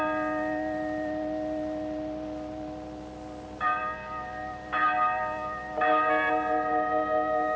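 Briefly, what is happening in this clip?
Church bell ringing.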